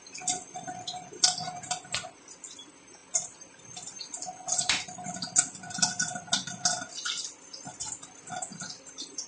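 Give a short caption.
Kitchen faucet running steadily into a steel bowl in a stainless-steel sink, with frequent splashes and drips as a macaque paws at the stream.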